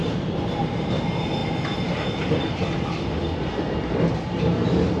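Tram running along its rails, a steady rumble of wheels and running gear. A few clicks come over the rail joints about one and a half to two and a half seconds in, with a faint high wheel squeal.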